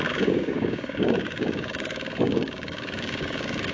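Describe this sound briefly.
Single-cylinder diesel engine of a Kubota two-wheel walking tractor (power tiller) running under load while it pulls a trailer laden with rice sacks.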